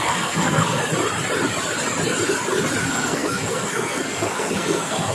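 Steady rushing of a flowing river, an even wash of water noise with no distinct strikes.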